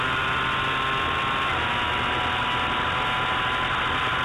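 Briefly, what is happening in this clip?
Honda CBR250RR's 250 cc inline-four engine held at high revs under full throttle.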